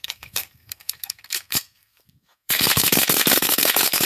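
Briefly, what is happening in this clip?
Suppressed .22 LR AR pistol, with a Dead Air Mask suppressor and a Franklin Armory BFS3 binary trigger, firing rapid strings of shots, with a round on each pull and on each release of the trigger.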